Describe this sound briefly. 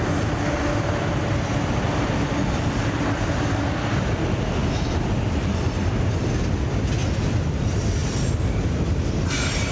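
Freight train's autorack cars rolling past: a steady rumble of steel wheels on rail.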